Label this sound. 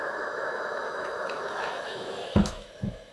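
steam iron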